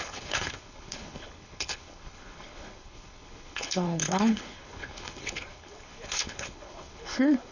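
Scattered light clicks of a broken landline telephone's plastic parts and wiring being handled, single ticks a second or so apart. A short hummed vocal sound halfway through and a louder "hm" at the very end.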